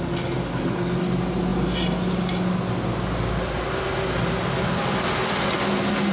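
An engine or motor running with a steady low hum, growing louder near the end.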